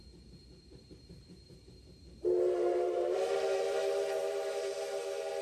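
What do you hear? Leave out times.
Steam locomotive No. 152's whistle blowing two long blasts, a short one and another long one, the grade-crossing signal.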